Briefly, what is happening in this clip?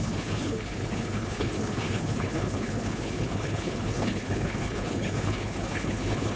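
An arriving LNER InterCity 225 train, Mark 4 coaches led by a driving van trailer with a Class 91 electric locomotive at the rear, rolling slowly past into the platform. Steady running noise over a constant low hum, with faint scattered wheel clicks.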